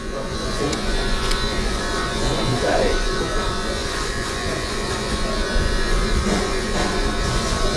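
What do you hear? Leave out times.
Electric hair clippers buzzing steadily.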